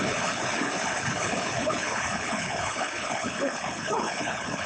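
Steady rushing of a mountain stream or small waterfall, with a couple of faint short sounds about one and a half and three and a half seconds in.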